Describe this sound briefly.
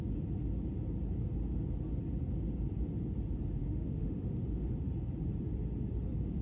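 Steady low rumble inside the cabin of an easyJet Airbus A320-family airliner in flight, the engine and airflow noise heard from a window seat over the wing.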